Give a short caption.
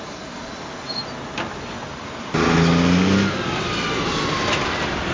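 Light metal clicks and clinks from the egg-bread oven's door and baking tins.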